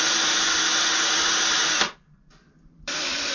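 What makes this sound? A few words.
power tool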